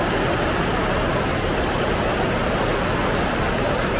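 Fast-flowing floodwater rushing in a swollen river: a steady, even rush of water.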